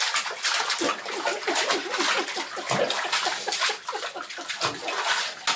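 Bathwater splashing as two toddlers slap and paddle the surface of a bubble bath with their hands: quick, irregular splashes, several a second.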